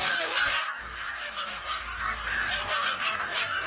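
A man's voice in short phrases that rise and fall in pitch, over a backing track.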